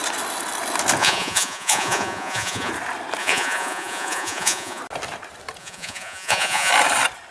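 Freestyle stunt scooter rolling on asphalt, with a rolling hiss from its wheels. Several sharp clacks of the deck and wheels striking the ground and ramp are heard, and near the end there is a short scrape of under a second between two clacks.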